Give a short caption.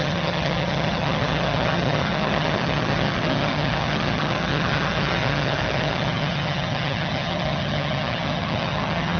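Twin-engine wide-body jet airliner's engines at takeoff thrust as it lifts off and climbs away.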